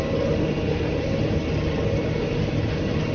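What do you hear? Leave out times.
Combine harvester running steadily while harvesting oilseed rape and unloading on the go: an even engine and threshing-machinery rumble with a constant whine.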